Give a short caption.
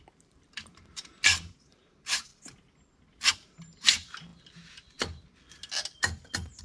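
Irregular metal clinks and taps from a finned cylinder barrel being worked over the piston and onto the case studs of an air-cooled VW Type 1 engine.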